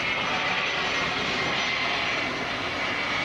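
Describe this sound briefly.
Business jets' turbofan engines running on the runway, a steady jet roar.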